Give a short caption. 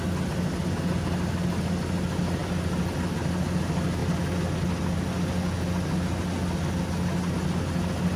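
Rice combine harvester running steadily while cutting: a constant low engine drone with an even machinery noise over it.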